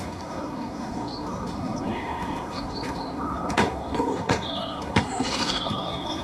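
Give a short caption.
Sheep bleating faintly in the distance.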